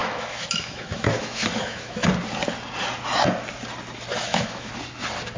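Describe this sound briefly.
Cardboard shipping boxes being opened by hand on a stone countertop: flaps pulled apart and packing tape slit with a box cutter, with irregular crinkling, scraping and knocks.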